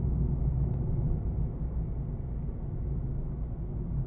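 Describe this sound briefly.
2020 Honda Fit's 1.5-litre four-cylinder engine running while the car is under way, over steady road and tyre noise.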